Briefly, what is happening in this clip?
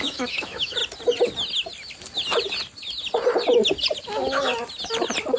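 Chickens clucking, with many short calls throughout.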